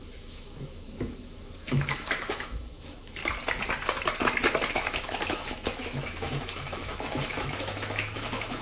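Hair dye and developer sloshing in a plastic applicator bottle as it is shaken to mix: a fast, rattly swishing from about three and a half seconds in, with a few short rustles before it.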